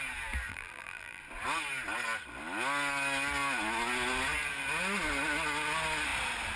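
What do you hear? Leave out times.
Motocross dirt bike engine heard from the rider's helmet, revving up and falling off again and again as the throttle opens and shuts through the course. Wind rumbles on the microphone, and a few sharp knocks stand out.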